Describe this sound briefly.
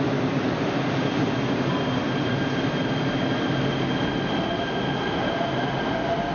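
LA Metro Kinkisharyo P3010 light rail train pulling out of an underground platform. Its electric traction motors whine.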